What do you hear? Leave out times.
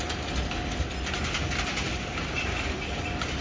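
Narrow-gauge sugarcane train of the Huwei sugar mill rolling past steadily on its light rails, with a thin, steady high tone over the rumble.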